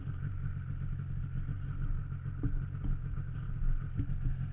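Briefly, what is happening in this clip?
Yamaha snowmobile engine running steadily at low speed while the sled travels over snow. Occasional knocks and rattles come through.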